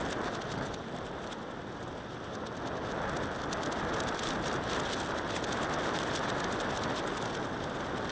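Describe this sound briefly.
Wind rushing over the microphone of a camera carried aloft by a kite.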